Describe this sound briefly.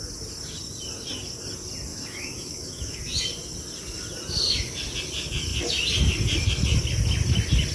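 Outdoor dawn chorus: several birds calling in short repeated phrases over a steady high-pitched insect drone, with occasional low rumbles.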